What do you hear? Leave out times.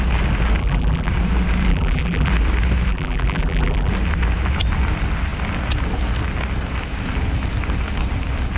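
Riding noise from a bicycle in snow.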